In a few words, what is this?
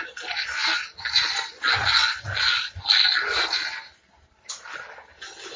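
toy lightsaber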